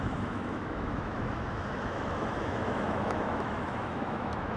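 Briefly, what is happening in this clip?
Road traffic driving through a wide intersection: steady tyre and engine noise from passing cars.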